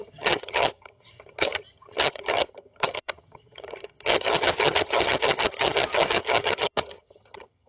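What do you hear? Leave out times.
Repeated loud plastic clacks and knocks from a Nerf Rampage pump-action blaster fitted with a Raider drum magazine, as its slide is racked and darts are fired, along with handling knocks.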